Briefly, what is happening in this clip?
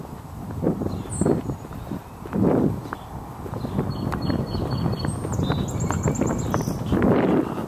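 Footsteps walking across a lawn and into dry leaves and undergrowth: irregular steps with rustling and brushing, heavy on the low end.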